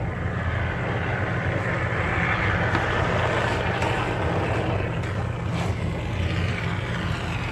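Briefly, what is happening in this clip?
A can of expanding polyurethane spray foam hissing as a bead is dispensed through its nozzle.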